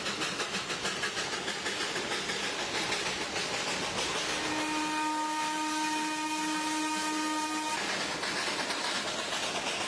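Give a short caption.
Darjeeling Himalayan Railway narrow-gauge steam locomotive hauling its train, a steady noise of running gear and steam.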